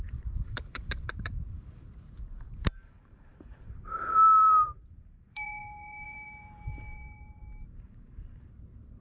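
A short, loud whistle sliding slightly down in pitch, then a single bright bell-like ding that rings out and fades over about two seconds. Earlier, a quick run of about five light clicks and one sharp click.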